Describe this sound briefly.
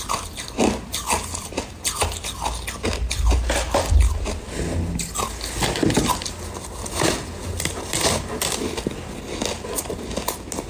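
Biting and chewing a chunk of frozen buckwheat ice: a steady run of crisp crunches, with a few much louder bites.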